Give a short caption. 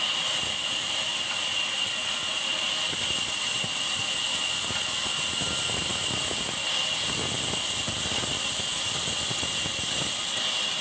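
Large vertical band saw ripping a timber beam lengthwise: the blade runs through the wood with a steady, unbroken high-pitched whine and hiss.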